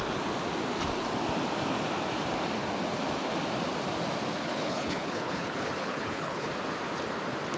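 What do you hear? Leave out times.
Steady rush of a rocky mountain river running over stones in shallow riffles and rapids.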